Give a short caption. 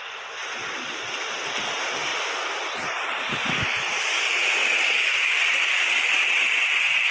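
Ocean surf.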